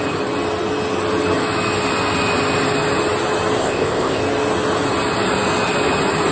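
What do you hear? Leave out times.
Panasonic MC-V5005 bagged upright vacuum cleaner with a 12-amp motor running steadily while it is pushed over carpet.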